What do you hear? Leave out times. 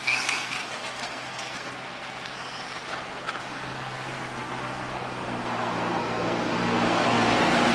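Traxxas 1/16 Summit VXL RC truck running over gravel, with its tyres and chassis crunching and clicking and short rising whines from its electric motor.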